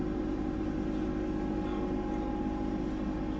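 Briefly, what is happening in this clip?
Steady machinery hum aboard the Vendémiaire, a French Navy frigate, with a low rumble and several constant tones.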